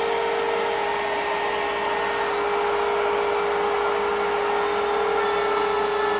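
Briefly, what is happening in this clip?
Router on a CNC router table spinning up to speed.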